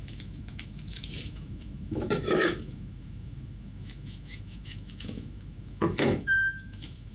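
Small foil-and-plastic seasoning sachets of chilli soy sauce being cut open with scissors: two sharp snips about four seconds apart, with light plastic rustling and clicks between them.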